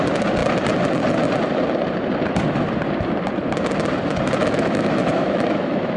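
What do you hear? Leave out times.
Aerial fireworks display.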